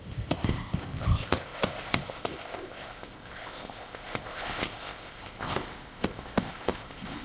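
Irregular sharp knocks and clicks, several a second, from hands-on tent-pitching work, over a steady high hiss.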